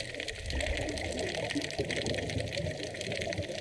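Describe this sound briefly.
Underwater sound through a camera housing.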